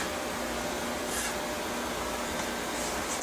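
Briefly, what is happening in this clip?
Electric hair clippers running with a steady hum while fading the sides of a short haircut. A few short, sharp hissing rasps come as the blade goes through hair.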